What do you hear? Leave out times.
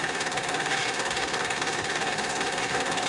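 A small machine running steadily with a rapid, even clatter and a steady whine.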